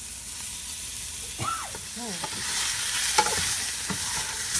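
Lemongrass, shallots and herbs sizzling in oil in a metal stockpot while a metal spoon stirs them, clicking against the pot a few times near the end. The sizzle grows louder a little past halfway as raw catfish pieces are stirred in.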